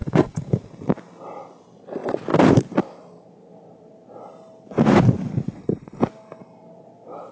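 Loud gusts of air buffeting the phone's microphone, one about two and a half seconds in and a longer one about five seconds in, with sharp clicks at around one second and just after six seconds.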